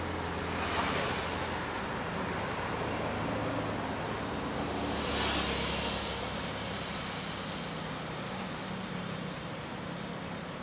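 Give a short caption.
Road traffic on a divided highway.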